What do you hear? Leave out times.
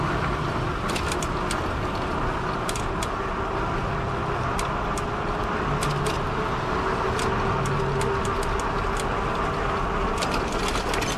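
Riding a modded fat-tire e-bike: a steady low rumble of wind and road noise on the microphone.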